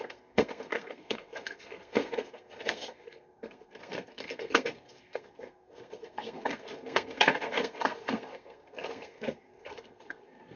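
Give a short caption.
Irregular clicks, taps and crinkles of small hot sauce bottles and their packaging being handled as the bottles are worked out of the box, over a faint steady hum.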